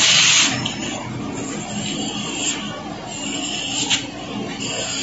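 A hand brushes across drawing paper in a brief rustle at the start. After that comes the faint scratching of a graphite pencil shading on paper in a few short strokes.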